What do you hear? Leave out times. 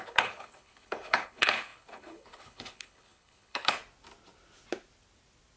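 Small metal and 3D-printed plastic bandsaw blade-guide parts being handled and set down on a cutting mat.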